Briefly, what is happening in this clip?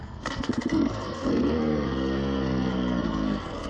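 KTM 300 two-stroke dirt bike engine at low speed, blipped on and off the throttle so its pitch keeps rising and falling.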